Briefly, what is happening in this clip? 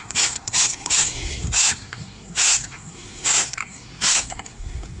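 Hand trigger sprayer squirting wheel cleaner onto an alloy wheel.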